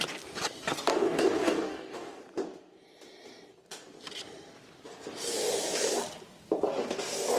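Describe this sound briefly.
Hands and tools scraping and rubbing across a corrugated steel cladding sheet while it is measured and marked out on a concrete floor.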